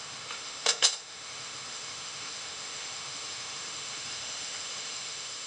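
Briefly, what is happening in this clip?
Sliced onion sizzling steadily in olive oil in a clay pot, being softened over the heat.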